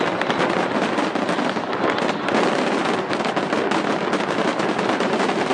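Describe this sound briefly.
Skyscraper fireworks display firing in a dense, unbroken barrage: countless crackles and pops merging into a steady rattle.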